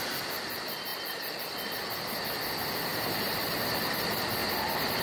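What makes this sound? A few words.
insect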